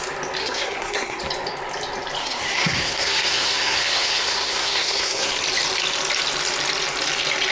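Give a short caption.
Batter-coated kheel cutlets deep-frying in hot oil in a kadhai.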